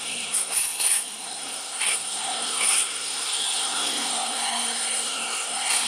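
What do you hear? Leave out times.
Dremel rotary tool running at a steady high whine while its polishing bit buffs a brass capsule. The pitch wavers slightly as the bit is pressed against the metal, and brief sharp bursts come several times.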